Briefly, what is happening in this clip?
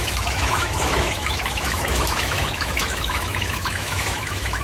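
Water splashing and pouring off a cattle skull as it is lifted out of a hydrographics dip tank, easing to a trickle and drips falling back into the tank.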